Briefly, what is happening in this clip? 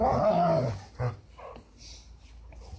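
A dog barking and growling at a broom, snapping at its head as it is swept.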